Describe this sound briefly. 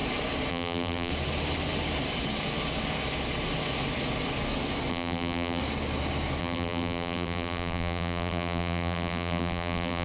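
Scania N94UD double-decker bus's diesel engine running under way, heard from inside the lower-deck saloon.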